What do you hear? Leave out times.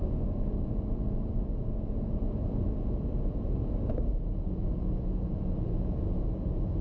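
Honda Civic Type R's turbocharged 2.0-litre four-cylinder engine at full throttle from a standstill. Its note rises through the gears, falling sharply and dipping in loudness at each of five upshifts. The shifts come further apart as the gears lengthen.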